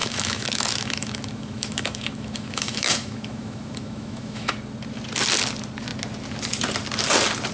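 Plastic bread bag crinkling as it is handled, in a series of separate rustles, the loudest about a third of the way in, with a steady low hum underneath.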